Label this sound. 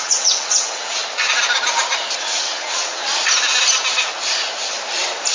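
parrot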